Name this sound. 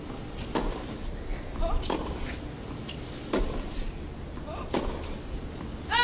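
tennis ball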